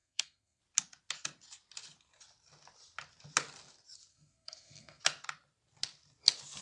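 Screwdriver turning a contactor's terminal screw down on a wire: irregular light clicks and scrapes, the sharpest about three and a half seconds in and near the end.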